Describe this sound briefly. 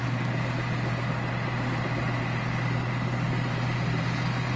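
Heavy diesel construction machinery engine running steadily.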